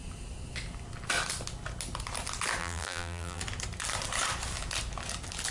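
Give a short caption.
Crinkling of a Pocky snack's inner foil wrapper being torn open and handled.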